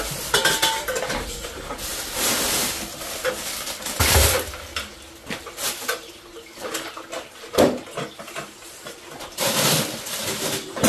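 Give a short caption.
Handling noises: a plastic bag of oranges rustling in short bursts, with a few sharp knocks and clacks as it is lifted, hooked on a hanging spring scale and set down.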